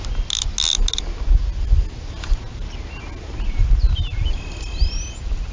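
A metal level-wind fishing reel worked by hand, giving a quick run of sharp metallic clicks about half a second in. Near the end a bird calls with a few short whistles, one rising.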